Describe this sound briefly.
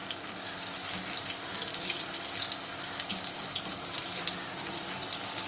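Potato balls deep-frying in oil in a karahi: a steady sizzle with dense fine crackling as the oil bubbles around them.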